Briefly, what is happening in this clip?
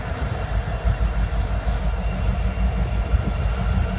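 BNSF freight train rolling past, its diesel locomotive and freight cars making a steady, heavy low rumble. Thin high wheel squeal runs through it, with a few brief sharp clanks.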